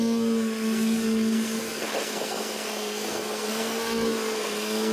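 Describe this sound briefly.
Small engine of a tracked rice-field carrier running steadily at high revs while hauling a load of rice sacks across the paddy.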